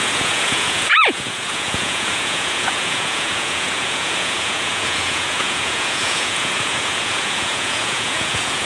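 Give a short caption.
Heavy rain falling steadily, an even hiss.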